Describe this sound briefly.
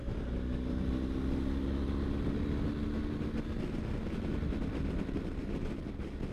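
BMW R1250 GS boxer-twin engine running under way, with a heavy, steady low rumble.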